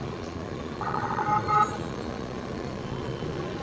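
A vehicle horn honks about a second in, a quick run of short toots lasting under a second, over steady street traffic noise.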